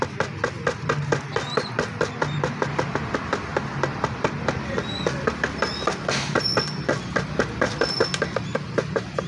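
A hen pecking rice grains from a shallow plastic tray: sharp clicks of her beak striking the plastic, quick and uneven at about four a second. A steady low hum runs underneath, with a few short high chirps.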